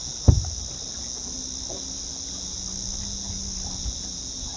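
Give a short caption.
Steady, high-pitched drone of insects calling.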